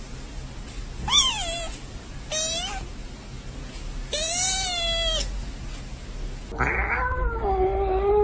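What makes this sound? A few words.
cat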